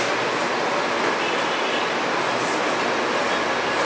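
Steady room hiss with a few faint swishes of a marker drawing lines on a whiteboard.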